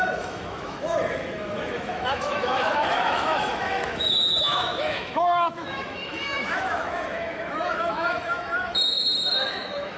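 Spectators shouting and calling out from the bleachers at a wrestling bout in an echoing gym, with one louder shout just after the middle. Two brief high-pitched squeaks cut through, one a little before the middle and one near the end.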